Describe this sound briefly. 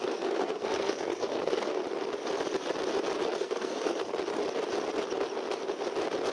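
Car driving at steady speed.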